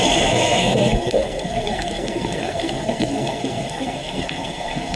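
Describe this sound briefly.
Scuba regulator breathing heard underwater.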